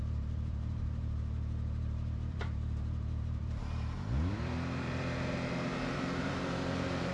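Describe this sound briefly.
Can-Am Maverick X3's turbocharged three-cylinder engine idling.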